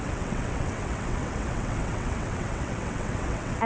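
Steady background hiss with nothing else in it; a woman's voice starts right at the end.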